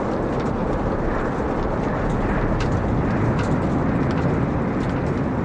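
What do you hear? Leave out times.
Log fire burning in a fireplace.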